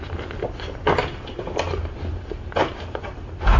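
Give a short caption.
A full paper dust bag being handled and pulled out of an upright vacuum's bag compartment: scattered rustling and light knocks.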